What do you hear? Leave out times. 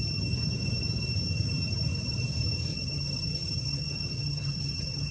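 Steady, high-pitched drone of forest insects, holding one unbroken pitch throughout, over a low rumbling background.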